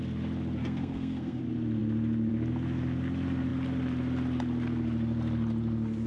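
A 4x4 SUV's engine pulling steadily at low revs, its pitch wavering a little as it crawls up a steep rocky trail, with a few faint clicks of stones under the tyres.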